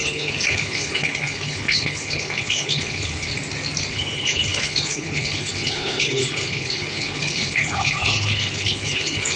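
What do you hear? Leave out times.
Oil sizzling and crackling steadily around a large whole spice-coated fish frying in a tilted kadai.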